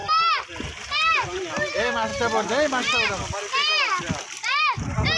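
Water splashing as a mass of live fish thrashes in a net held in shallow water, under high-pitched voices calling out in rising-and-falling shouts about once a second; the voices are the loudest thing.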